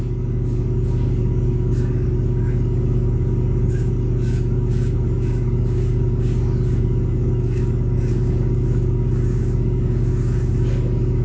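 Wolfman WR-2 1.55 mm solid-bar safety razor scraping through about a day and a half of lathered stubble in short strokes, one or two rasps a second, over a steady low hum.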